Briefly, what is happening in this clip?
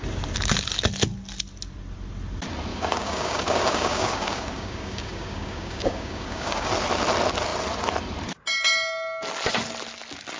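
A car tyre rolling slowly over objects and crushing them one after another: plastic cracking, crunching and snapping under the wheel.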